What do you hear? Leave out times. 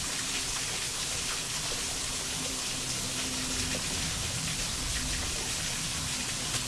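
Steady hiss of a shallow creek's water running over a rocky bed, with a few faint clicks of footsteps on loose shale.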